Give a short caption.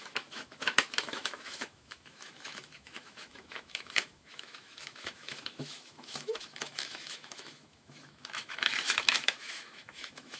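A sheet of white paper rustling and crinkling as it is folded and its creases pressed down hard by hand, in irregular sharp crackles and swishes.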